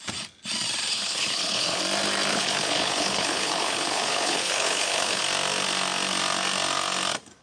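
Cordless drill running steadily for about six and a half seconds as the bit bores through the siding into a wooden wall stud, then stopping abruptly, with a click just after.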